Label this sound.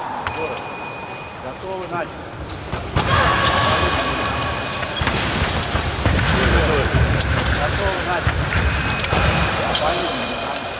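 scoring machine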